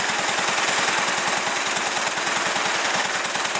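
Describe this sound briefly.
1935 International LB single-cylinder engine running steadily, its exhaust a rapid, even popping beat.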